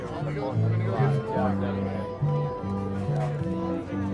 neoscenes: fiddlers at pancake breakfast
AZ, USA